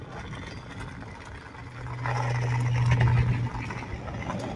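Skateboard wheels rolling on asphalt: a steady rumble with a low hum that grows louder for a second or two in the middle.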